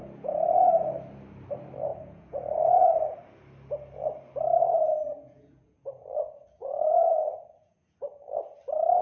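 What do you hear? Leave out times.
Spotted dove (tekukur, Kelantan type) cooing.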